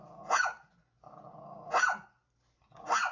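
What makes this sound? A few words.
dog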